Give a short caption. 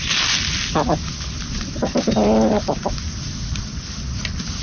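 Chickens clucking as they forage.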